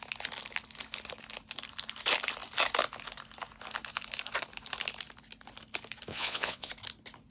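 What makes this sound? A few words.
booster pack wrapper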